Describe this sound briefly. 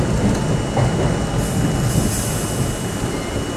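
New York City subway C train running into a station, heard from the front of the train: a steady rumble of wheels on rail with scattered clicks over rail joints.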